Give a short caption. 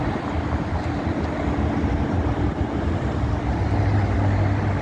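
Steady road and engine noise of a car travelling on a freeway, heard from inside the car, with a low engine hum that shifts in pitch.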